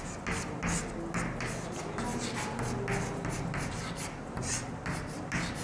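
Chalk writing on a chalkboard: faint, irregular scratches and taps of the chalk stick as figures and letters are written.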